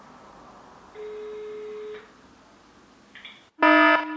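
Telephone ringback tone through a smartphone's loudspeaker: a single steady tone about a second long, the signal that the called line is ringing. Near the end a much louder harsh buzzer starts sounding in short repeated pulses.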